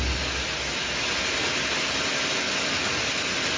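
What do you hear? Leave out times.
Angle grinder with a 3D-printed 45° guide grinding a bevel along the edge of a ceramic tile, a steady loud grinding hiss, with a dust-extraction vacuum hose attached.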